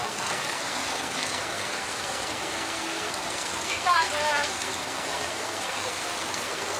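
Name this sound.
voices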